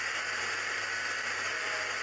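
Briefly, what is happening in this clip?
Excavator engine and hydraulics running steadily while powering a hydraulic pile breaker that cuts concrete piles. Thin whining tones come and go over the steady noise.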